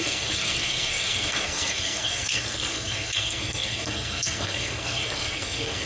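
Battered leaf bajji sizzling steadily in hot oil in a steel kadai, with a few sharp clicks as a wire skimmer taps the fritters and the pan; the loudest click comes about two and a half seconds in. The tapping is the cook's check for doneness: the sound it gives means the bajji are fried through.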